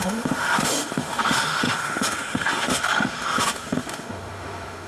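A run of sharp, irregular clicks and taps, about two or three a second, that stops about four seconds in, leaving a faint steady hum.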